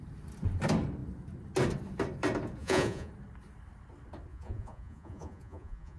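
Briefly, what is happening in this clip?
Scattered knocks and metal clatter as a portable propane oven's door is opened and a metal pizza pan is pulled out and set down.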